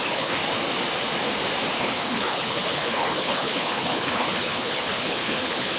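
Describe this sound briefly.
Tall waterfall plunging down a cliff face: a loud, steady rush of falling water that doesn't change.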